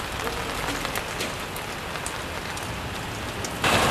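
Steady rain falling, an even hiss with scattered drop ticks. Near the end a car pulling up comes in abruptly and much louder, the noise of its engine and tyres.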